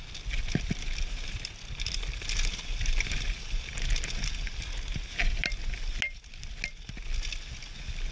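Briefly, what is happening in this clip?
Radon Slide Carbon enduro mountain bike running fast down a dirt trail: a continuous low rumble of tyres on dirt, with many sharp clicks and knocks as the bike rattles over bumps and roots.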